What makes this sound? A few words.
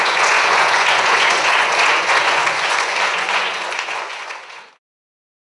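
applause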